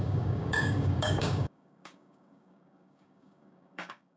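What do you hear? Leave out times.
Metal fork clinking and scraping against a glass bowl while stirring a filling of crumbled white cheese, chopped sucuk and olives, with several sharp clinks.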